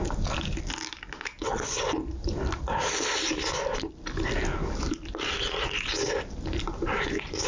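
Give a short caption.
Close-miked eating: wet chewing and lip-smacking as meat is gnawed off a braised beef short rib bone and side dishes are eaten.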